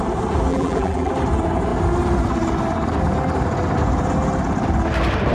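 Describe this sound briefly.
Helicopter flying overhead, its rotor and engine a steady, loud drone.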